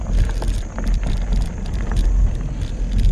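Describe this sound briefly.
Mountain bike rolling along a dirt trail, its chain and frame rattling and clicking over bumps over a steady low rumble.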